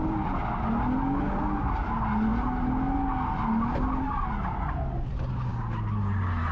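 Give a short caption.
Infiniti G35's VQ V6 engine heard inside the cabin, revving up and down again and again through a drift run, with tyres squealing.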